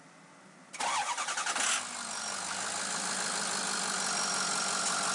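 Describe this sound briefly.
Ford 6.0-liter Power Stroke V8 turbo diesel being started.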